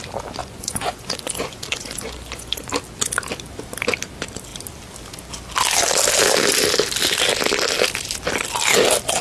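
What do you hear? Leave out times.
Crispy BBQ Golden Olive fried chicken being bitten and chewed close to the microphone, its batter crust crunching loudly.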